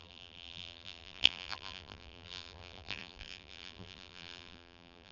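Scattered light clicks, scrapes and rubbing in a small boat's cabin, with one sharp click about a second in and a smaller one about two and a half seconds in.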